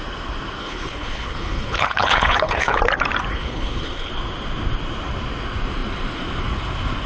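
Underground river water rushing steadily through a cave passage. About one and a half seconds in there is a burst of close splashing lasting over a second, and a low rumble near the end.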